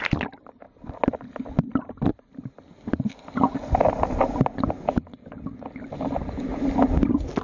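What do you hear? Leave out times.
Water sloshing and bubbling against a camera held at and under the sea surface, muffled, in irregular bursts with knocks and short quieter gaps.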